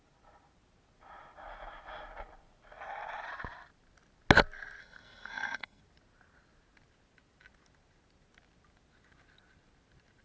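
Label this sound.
water splashing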